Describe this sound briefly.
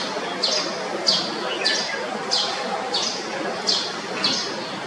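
Red-whiskered bulbul calling.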